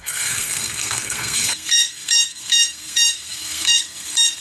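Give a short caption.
Water running from a bathtub tap.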